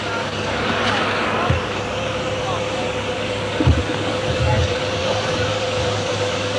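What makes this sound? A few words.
street traffic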